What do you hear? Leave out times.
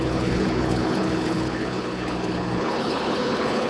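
Metal-based Hoover Convertible upright vacuum switched on with a click.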